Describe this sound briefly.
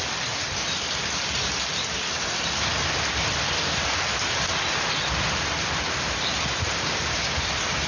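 Steady rain falling on corrugated metal roofing and wet concrete, with many separate drop hits.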